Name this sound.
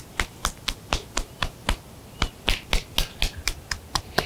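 hand slapping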